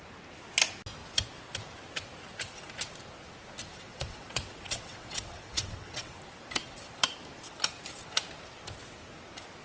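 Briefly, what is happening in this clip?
Chopping with a blade on wood.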